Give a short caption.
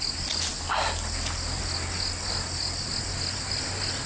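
Insects chirring in a steady, high, finely pulsing drone.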